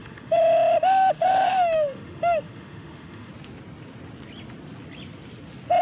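Dove-like cooing call, loud and close: a long even note, a short note, a longer note that falls away at its end, then a short final note. The same four-note phrase starts again near the end.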